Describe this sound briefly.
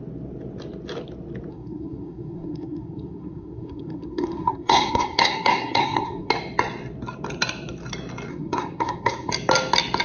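Metal spoon scraping and clinking against the inside of a bowl as a butter-and-seasoning mixture is scraped out over pretzels.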